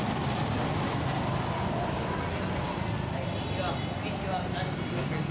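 Busy street ambience: steady traffic noise from passing engines, with people talking in the background.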